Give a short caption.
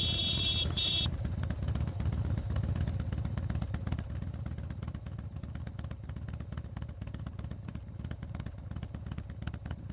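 A motor vehicle engine running steadily with a rough low rumble and crackle.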